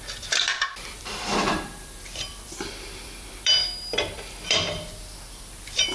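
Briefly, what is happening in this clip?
Sharp metal clinks and knocks of hand tools on a truck wheel: a screwdriver prying off the centre cap and a lug wrench working the lug nuts.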